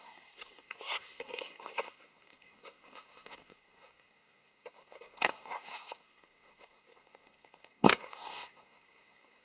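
Paper crackling and crunching close to the microphone as a cat paws and bites at the torn edge of a paper enclosure, in scattered bursts. A sharp snap comes about five and a half seconds in, and the loudest sound, a knock followed by a short rustle, about eight seconds in.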